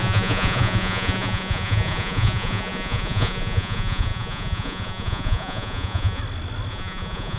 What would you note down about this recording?
Abandoned railway, Currently converted into bike lanes and parks, traffic sound, Childrens sound, Basketball court, Buzz sound, Binaural recordings, Sony PCM D100+ Soundman OKM II